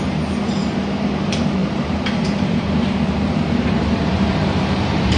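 Steady low machine hum in a room, like a running fan or appliance motor, with a few faint light clicks scattered through it.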